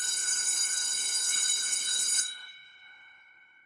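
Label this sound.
bell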